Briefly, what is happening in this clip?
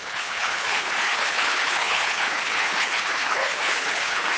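The last faint ringing of a gong dies away.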